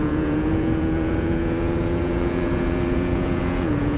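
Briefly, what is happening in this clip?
Bajaj Pulsar NS200's single-cylinder engine pulling under steady throttle while riding.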